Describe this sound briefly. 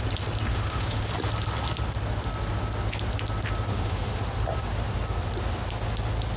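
Water dripping in small irregular drops over a steady low hum, as spilled water runs off a wet tabletop.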